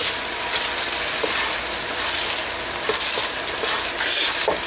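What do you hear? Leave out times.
Food preparation: scattered clinks and knocks of utensils and dishes over a steady sizzling hiss.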